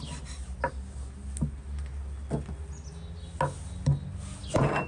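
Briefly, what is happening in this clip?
Heavy meat cleaver chopping raw meat on a thick wooden cutting board.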